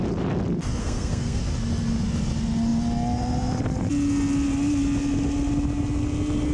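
Sport motorcycle engine running hard at high revs at track speed, heard from an onboard camera with heavy wind noise. The engine note holds steady, steps up in pitch about halfway through and drops back near the end.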